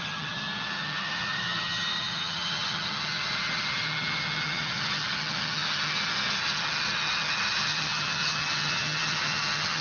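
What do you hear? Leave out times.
Nimrod's Rolls-Royce Spey turbofan spooling up.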